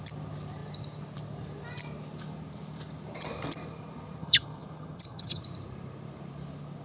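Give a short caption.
Brown-throated sunbird calling.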